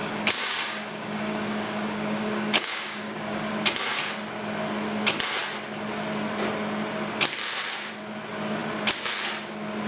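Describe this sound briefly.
MIG welder laying a row of tack welds on a steel body patch.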